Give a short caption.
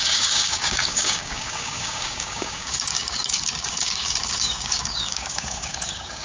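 Fresh banana leaves rustling and crinkling as they are handled, in several separate bursts with a few light knocks between them.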